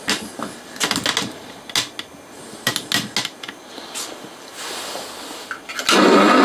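A series of sharp metallic clicks and knocks from handling at the drill press. Near the end the belt-driven column drill press is switched on and runs with a steady whir; its drive belts are slackened so that it will slip if the bit jams.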